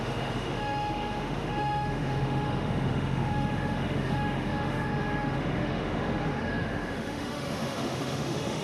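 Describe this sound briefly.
Fire engine's engine and pump running with a steady drone, drafting water from the canal through a hard suction hose.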